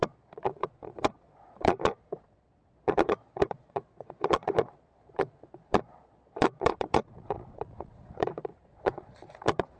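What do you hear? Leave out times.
A GoPro rattling in its loose base-plate mount: an irregular clatter of sharp plastic clicks and knocks, coming in clusters as the camera is jostled.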